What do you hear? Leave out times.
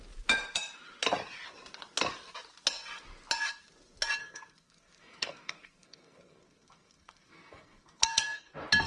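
A utensil clinking and scraping against a pan as gnocchi are tossed in sauce.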